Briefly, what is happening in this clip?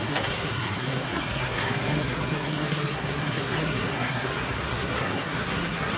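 Steady road-traffic noise from a busy street, a continuous engine and tyre rumble.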